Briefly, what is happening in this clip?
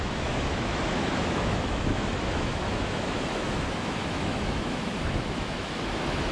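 Sea surf breaking and washing over a pebble shore and against concrete tetrapods, a continuous rushing wash that swells louder a few times. Wind buffets the microphone with a steady low rumble underneath.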